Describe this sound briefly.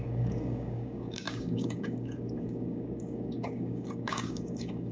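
Border collie chewing food hand-fed to it, with a few sharp crunches.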